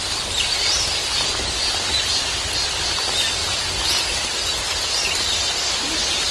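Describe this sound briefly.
Outdoor forest background: a steady hiss with faint, scattered bird calls and an occasional light click.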